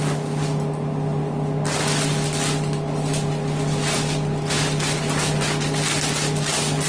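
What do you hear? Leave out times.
Soft rustling of saree cloth being folded.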